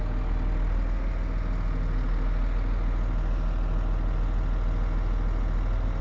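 Crane truck's engine running steadily at a constant speed, powering the crane with the load held up.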